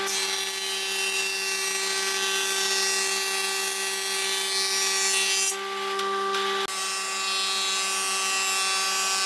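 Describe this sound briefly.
Electric jointer-planer running with a steady whine while its cutterhead shaves a wooden board in repeated passes. Each pass is a long rough rush of cutting noise, with short breaks between passes.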